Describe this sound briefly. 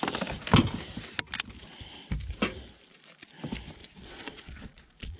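Splashing and knocking as a hooked rainbow trout is brought to the side of a kayak and scooped into a landing net.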